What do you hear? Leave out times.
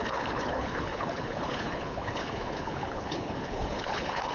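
Water sloshing and splashing.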